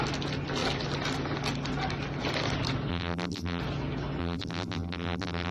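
Clear plastic basket wrap crinkling faintly in scattered small crackles as items are pushed in among it, over a low steady hum.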